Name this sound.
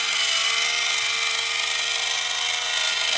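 toy coin bank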